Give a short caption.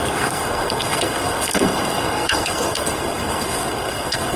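Hand work on parts at a truck's throttle body: scattered clicks, taps and light rattles of plastic and metal as the rubber airbox gasket and its plastic clips are fitted.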